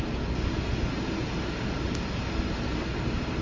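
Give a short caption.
Steady hiss and low hum of an old cassette tape recording with faint room tone and no speech, broken only by a few faint ticks.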